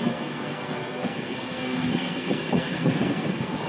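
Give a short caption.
InterCity 225 electric train of Mk4 coaches running past, its wheels clicking irregularly over rail joints.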